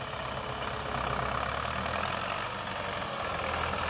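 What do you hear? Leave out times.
Ursus C-360 tractor's four-cylinder diesel engine running steadily under load, pulling a disc harrow through ploughed soil.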